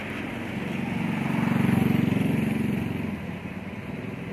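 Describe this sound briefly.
Steady hum of a vehicle moving slowly, heard from inside it.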